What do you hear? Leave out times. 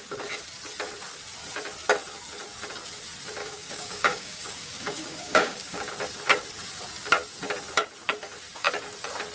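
Chopped garlic and red onion sizzling in hot oil in a frying pan, stirred with a utensil that scrapes and clicks against the pan many times.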